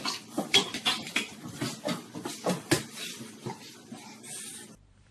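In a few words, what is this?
cat flap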